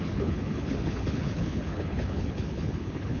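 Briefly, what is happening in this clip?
Freight train cars rolling past close by, their steel wheels rumbling and clacking on the rails in a steady din that swells several times.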